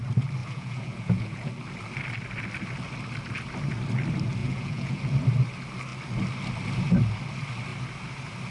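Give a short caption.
Water rushing and gurgling steadily along a J/24 sailboat's hull as it sails downwind at about 7 knots.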